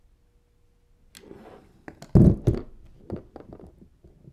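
Handling noise of soldering wires in a plastic soldering clip on a workbench: a faint steady hum for the first second or so, then a run of clicks and knocks with a heavy thump about two and a half seconds in.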